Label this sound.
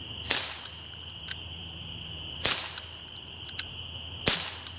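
BB gun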